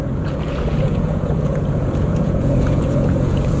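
Sea-Doo Fish Pro jet ski engine idling with a steady low hum.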